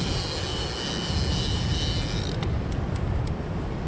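Heavy surf-casting reel's clicker buzzing in a high-pitched whine as line is pulled off it, stopping about two and a half seconds in, followed by scattered sharp clicks as the reel is worked to set the hook on a fish taking a big tuna-head bait. Under it is a steady low rumble of surf and wind on the microphone.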